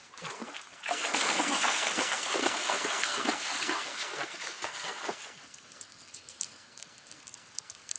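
Water splashing and sloshing in a shallow stream as a person wades and thrashes through it, loud for about four seconds from near a second in. It then drops to faint scattered ticks.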